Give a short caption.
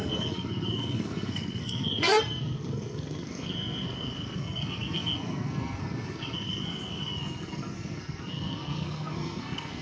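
Mixed road traffic, mostly motorcycles with some cars, running and pulling away over a railway level crossing.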